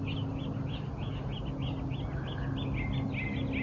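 A small bird chirping in a steady series of short, high notes, about four a second, over a faint steady low hum.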